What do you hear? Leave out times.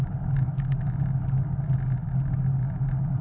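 Wind buffeting the microphone of an action camera on a moving bicycle: a loud, steady low rumble with a few sharp ticks.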